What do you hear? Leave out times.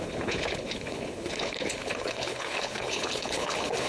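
Mitsubishi Pinin's tyre crunching over loose riverbed stones.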